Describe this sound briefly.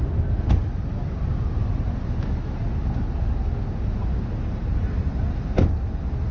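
City street traffic.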